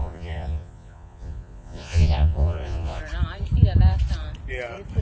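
Voices talking, starting about one and a half seconds in, over an uneven low rumble.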